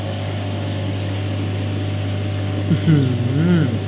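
Steady low electrical hum of aquarium pumps and filtration equipment running, with a man's short appreciative "uh-huh" about three seconds in.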